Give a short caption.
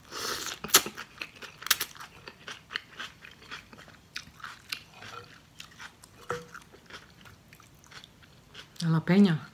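Close-up mouth sounds of eating pho: rice noodles slurped and chewed with wet lip smacks and clicks, with a few louder slurps.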